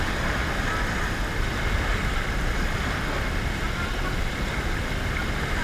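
Steady wind noise on the microphone with light waves washing onto the shore.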